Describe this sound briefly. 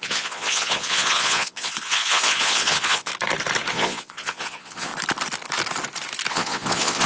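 A cardboard box being opened and handled, with plastic bags of loose building bricks crinkling.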